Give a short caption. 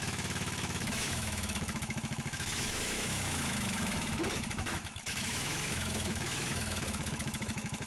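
Racing lawn tractor's small engine running loud: a steady idle.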